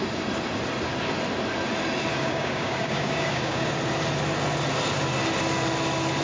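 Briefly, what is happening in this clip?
Loaded railroad tank cars rolling past, with steel wheels clattering over the rail joints.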